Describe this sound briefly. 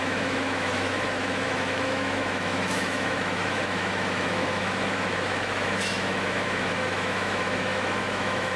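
Tractor-drawn TMR mixer wagon running as it discharges chopped green fodder through its side door: the tractor engine and the wagon's mixing machinery make a steady mechanical hum with a few constant whining tones.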